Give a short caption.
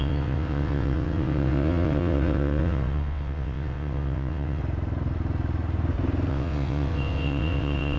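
Dirt bike engine heard from the rider's seat.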